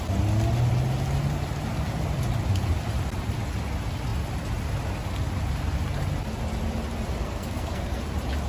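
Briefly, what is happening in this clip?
Steady rain falling on garden plants and leaves.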